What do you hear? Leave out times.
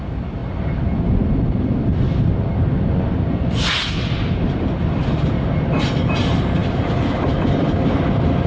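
BNSF freight train led by diesel locomotives approaching and passing.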